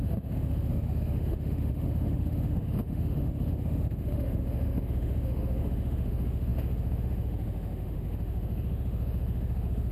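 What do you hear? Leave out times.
Touring motorcycle's V-twin engine running at road speed.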